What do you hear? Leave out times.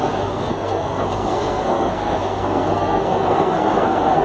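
Metro train running, heard from inside the carriage: a steady rumble of wheels on the track.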